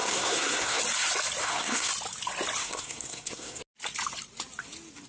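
Water splashing and sloshing as a person wades through shallow river water. It cuts off abruptly about three and a half seconds in, and a much quieter stretch with a few faint clicks follows.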